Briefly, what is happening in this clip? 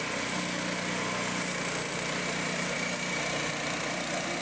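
Portable bandsaw sawmill sawing through an oak log: its small gas engine runs steadily under load while the band blade cuts, the engine note shifting slightly a few times.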